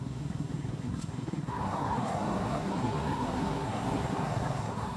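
Motor vehicle engine running: a steady low hum that gives way about two seconds in to a louder, noisier sound.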